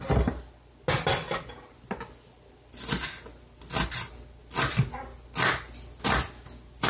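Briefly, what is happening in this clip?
Kitchen knife chopping cilantro on a plastic cutting board.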